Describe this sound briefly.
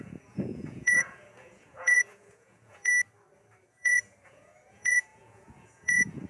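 Workout timer app's countdown.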